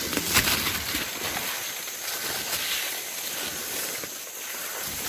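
Leaves and branches rustling and footsteps crunching as someone pushes through dense jungle undergrowth. Irregular brushing and snapping sounds sit over a steady high-pitched hiss.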